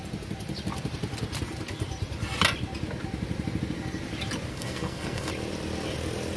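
A small engine idling steadily with a low, fast-pulsing rumble, with a single sharp clack about two and a half seconds in.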